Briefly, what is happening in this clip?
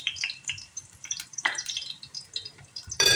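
Egg-and-onion pakora batter sizzling and crackling in hot frying oil as spoonfuls go into the pan.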